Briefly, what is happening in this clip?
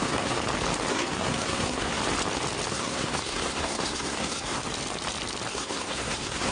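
Heavy rain falling steadily, a dense even hiss of drops on wet pavement and surfaces.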